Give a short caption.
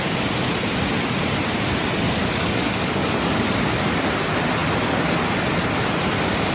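Steady rush of running water in a stony hot-spring stream, an even hiss with no pauses or separate splashes.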